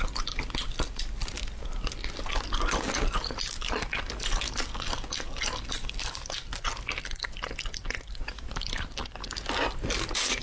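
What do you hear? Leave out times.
Close-miked cracking and peeling of boiled mantis shrimp shells by hand, with crunching, biting and chewing of the meat.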